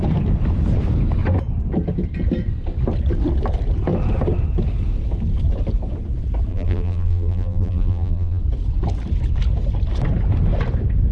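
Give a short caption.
Wind buffeting the microphone in a steady low rumble, with scattered knocks, clicks and rubbing as anchor rope is handled and tied off at the bow of a small fibreglass boat.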